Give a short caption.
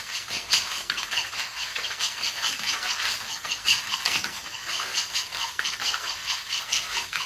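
Small dogs' paws and claws pattering and scrabbling quickly and irregularly on a foam play mat as they move about and play.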